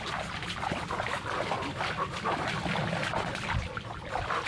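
Feet wading and splashing through shallow, muddy stream water, with short, high whining animal-like cries among the splashes.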